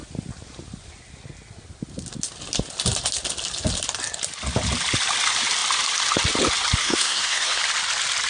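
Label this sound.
water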